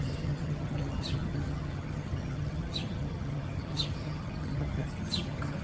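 Steady low rumble of street traffic, with short, high bird chirps about every second or so.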